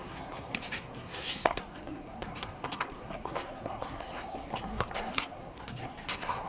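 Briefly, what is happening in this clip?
Scattered sharp pops of pickleball paddles hitting plastic balls on surrounding courts, irregular and overlapping, with faint voices in the background.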